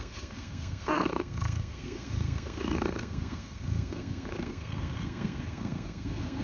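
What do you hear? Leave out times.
Maine Coon cat purring while being stroked.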